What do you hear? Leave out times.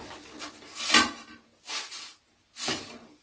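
Kitchen knife scraping and cutting through a halved melon's flesh and rind on a plate, about five rasping strokes with short pauses between them.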